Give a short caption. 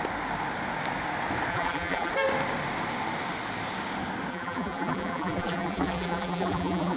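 Street traffic: a steady hum of passing cars.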